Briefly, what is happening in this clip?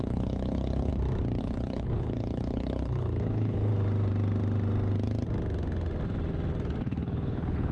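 Motorized outrigger boat's engine running steadily under way, loud and continuous, with a rush of wind and water behind it.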